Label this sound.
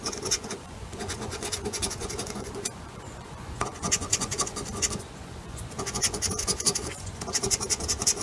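scratch ticket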